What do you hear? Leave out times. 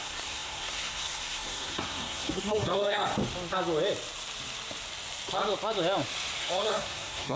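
Sour bamboo shoots and palm grubs stir-frying in a pan, a steady sizzle.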